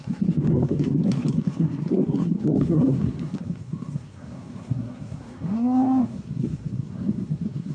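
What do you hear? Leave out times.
Holstein dairy cows mooing.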